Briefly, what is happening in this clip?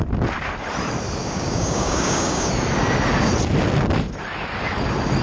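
Wind rushing and buffeting over a helmet camera's microphone as a skydiver flies under an open parachute canopy, loud and uneven, easing briefly a few times.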